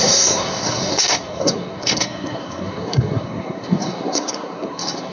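Close handling noise of a slingshot band set and a tape measure: a short rustle, then scattered sharp clicks and taps, loudest a double click about a second in, and a dull thump a couple of seconds later.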